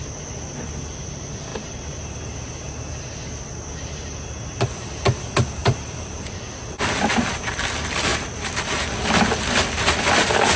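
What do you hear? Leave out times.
Crickets trilling steadily, with a handful of sharp knocks as wooden beehive parts are lifted and set down.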